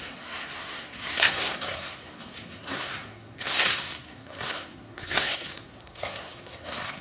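Fresh spinach leaves rustling and crunching as they are tipped from a bowl into a pot, in several separate short bursts.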